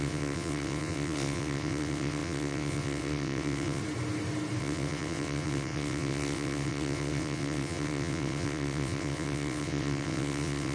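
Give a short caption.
Sliced onions frying in oil in a non-stick pan, sizzling steadily, under a constant low machine hum such as a kitchen exhaust fan.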